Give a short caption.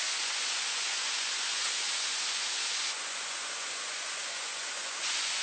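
Mountain stream rushing steadily, an even, unbroken wash of water noise.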